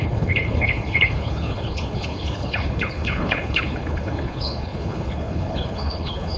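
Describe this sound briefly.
Several songbirds singing in a spring morning chorus: varied chirps, whistled phrases and rapid trills, one after another, over a steady low background rumble.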